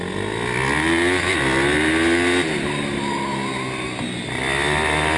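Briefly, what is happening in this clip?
Pitster Pro pit bike's small single-cylinder four-stroke engine, heard from on board.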